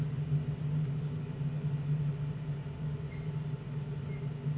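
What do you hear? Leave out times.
A steady low droning hum that swells and fades unevenly.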